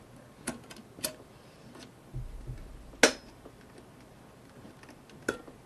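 A few sharp clicks and taps, the loudest about three seconds in, of blown glass cartridge fuses being prised out of their clip holders on a dimmer pack's circuit board with a small tool.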